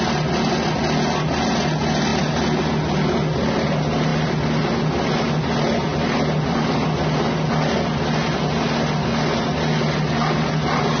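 Spice-grinding hammer mill running steadily on its 6.5 hp engine, one even mechanical drone throughout.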